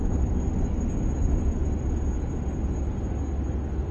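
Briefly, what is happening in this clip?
Onboard running sound of a KiHa 147 diesel railcar: steady engine and wheel-on-rail rumble.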